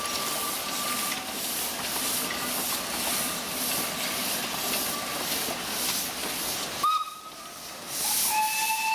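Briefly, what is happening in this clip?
Two narrow-gauge steam locomotives working hard with a passenger train: a steady hiss of steam with evenly spaced exhaust beats.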